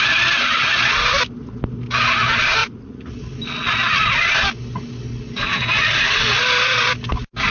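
Electric drill boring into a pine lure blank, stepping up a bit size to widen the holes. The bit cuts into the wood in repeated bursts about a second long, over the steady run of the motor.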